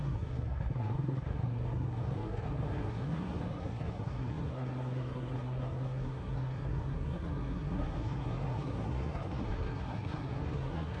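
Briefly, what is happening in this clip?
Honda Recon 250 ATV's single-cylinder four-stroke engine running steadily while riding a rough dirt trail, with small changes in pitch a few times as the throttle varies.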